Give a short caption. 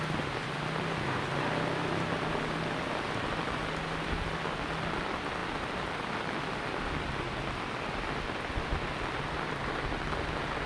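Heavy rain falling steadily on a wet street, an even hiss.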